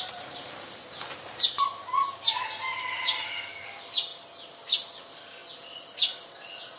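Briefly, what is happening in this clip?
Sparrows chirping.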